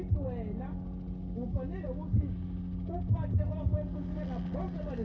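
A voice speaking faintly in a preaching cadence over a steady low hum, with a few short low thumps. At the very end a congregation answers with a loud "Amen".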